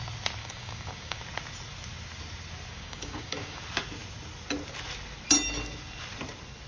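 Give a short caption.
Maize flakes deep-frying in oil hot enough to make them puff: a dense crackling sizzle, with a few sharp clinks of the wire spider strainer against the pan as they are stirred and lifted out.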